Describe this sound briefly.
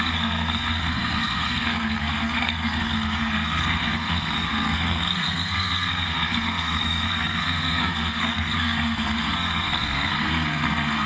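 Quadcopter's electric motors and propellers running in flight, a steady, loud, close buzz from the camera mounted on its frame, its pitch wavering slightly as the throttle changes.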